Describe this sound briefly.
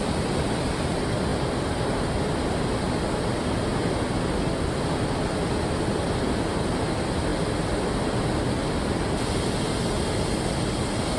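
Steady rushing noise of car-plant ambience, with no distinct machine strokes.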